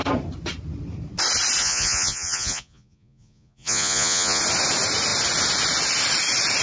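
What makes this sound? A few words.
hiss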